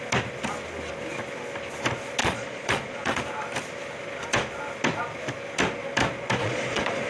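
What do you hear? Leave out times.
Bread dough being worked by hand on a metal-topped bakery table.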